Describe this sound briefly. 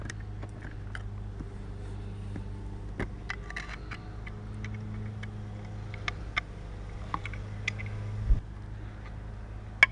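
Hand screwdriver and the plastic camera housing clicking and scraping as the housing's screws are backed out and the housing is handled. Scattered sharp clicks.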